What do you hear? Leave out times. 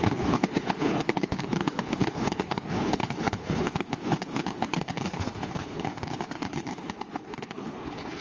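Aerial fireworks going off in quick succession.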